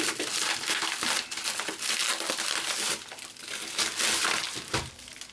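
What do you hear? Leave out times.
Bubble-wrap packaging crinkling and crackling as it is cut open and pulled apart by hand: a dense, continuous run of sharp crackles.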